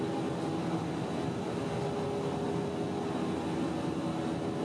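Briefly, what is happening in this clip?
Airbus A320-232 cabin noise from a seat beside the wing: the IAE V2500 turbofans running steadily at climb power. The rush is even throughout.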